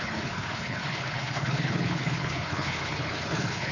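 Steady low rumble of vehicle noise, swelling for about a second near the middle.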